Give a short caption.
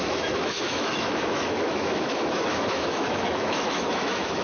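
Norfolk Southern freight train's tank cars and covered hoppers rolling past close by: a loud, steady rumble and clatter of steel wheels on the rails.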